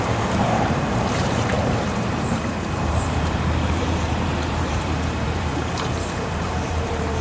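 Steady rushing noise of a shallow creek running over stones, with a low steady hum underneath and a few faint, short high chirps.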